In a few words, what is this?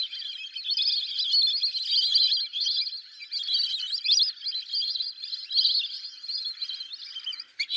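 whistling duck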